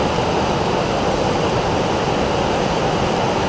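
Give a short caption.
Ocean surf breaking in a steady, even roar, with no separate wave swells standing out.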